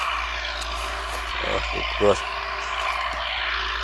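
Steady drone of a distant engine that holds its pitch, with one short spoken word a little after halfway.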